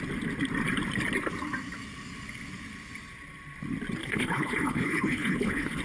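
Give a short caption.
Scuba regulator breathing heard underwater through a camera housing.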